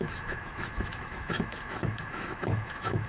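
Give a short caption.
Knife cutting shavings from a thin wooden stick held upright on a wooden table.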